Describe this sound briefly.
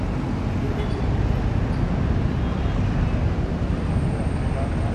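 City street ambience: steady road traffic noise from passing cars and buses, with people's voices in the background.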